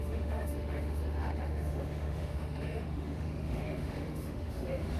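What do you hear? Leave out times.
A woman talking over the steady low drone of a car's engine and road noise inside the cabin.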